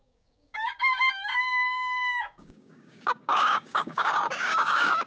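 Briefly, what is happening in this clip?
Rooster crowing.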